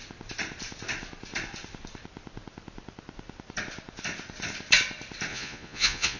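Steady, rapid buzzing interference from a GoPro Hero 3's Spotmeter running, with irregular sharp clicks and taps over it, the loudest about five seconds in.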